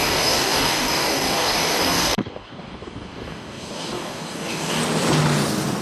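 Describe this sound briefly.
Twin Allison T56 turboprop engines of a carrier aircraft running at high power: a steady high turbine whine over a heavy propeller drone.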